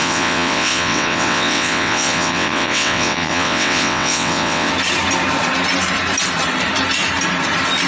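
Jacquard loom weaving polypropylene (PP) plastic mat, running steadily with a regular clatter of sharp clacks, about one or two a second, over a constant mechanical hum.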